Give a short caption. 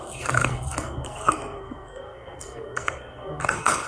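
Ice cube sticks being bitten and chewed: a dense, irregular run of hard crunches as the ice cracks between the teeth.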